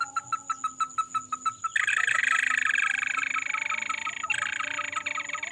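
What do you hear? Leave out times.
Crake (burung tikusan) calls: a long run of sharp notes that speeds up and falls in pitch.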